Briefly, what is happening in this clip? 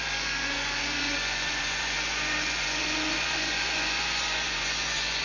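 Flexible-shaft rotary carving tool running at high speed, its bit cutting and shaping the wooden carving.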